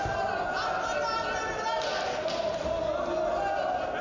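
Raised voices calling out across a wrestling hall over the grappling, with a few dull thumps from the wrestlers on the mat.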